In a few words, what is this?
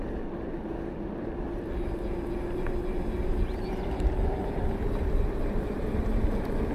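vehicle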